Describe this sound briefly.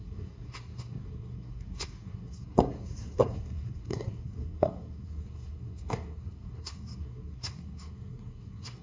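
Large hand-held garden shears snipping bush twigs.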